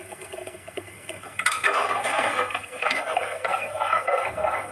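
Steel spoon stirring wet chickpeas in a metal cooking pot, scraping and clinking against its sides, getting louder and busier after about a second and a half.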